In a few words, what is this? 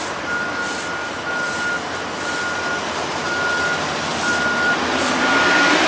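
reversing alarm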